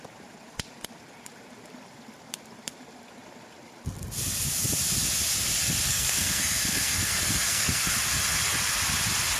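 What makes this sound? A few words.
skillet sizzling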